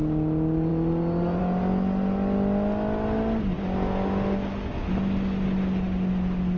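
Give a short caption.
Suzuki Hayabusa's inline-four engine under way, heard on board with wind rush.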